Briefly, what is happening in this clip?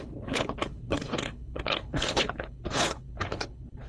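Cardboard jigsaw puzzle pieces being handled and shifted on a table: irregular small clicks, taps and scrapes.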